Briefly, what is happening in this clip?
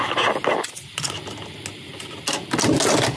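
Hotel room door being unlocked with a key card and opened.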